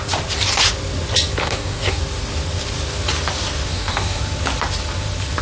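A door opening, then a person's light footsteps with scattered small clicks and knocks, over a low steady hum.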